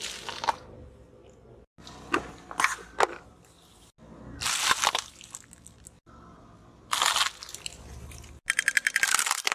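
A car tyre crushing objects in a series of separate, short crunching and cracking bursts, each ending in an abrupt cut. The objects are fresh spring onions, wrapped chocolate wafer bars and, near the end, a plastic toy that cracks apart in a quick run of snaps.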